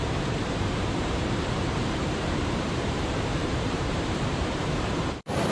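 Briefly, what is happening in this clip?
Steady rushing of falling water from a waterfall.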